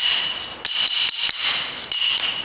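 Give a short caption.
Hammer tapping on the rear cylinder head of a GM A6 automotive air-conditioning compressor to loosen it off the body: a long run of quick, light metal-on-metal taps, each leaving a short ringing tone.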